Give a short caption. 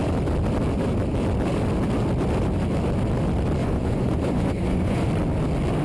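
Porsche 911 Turbo engine running hard on track, mixed with heavy wind noise, the recording loud and saturated throughout.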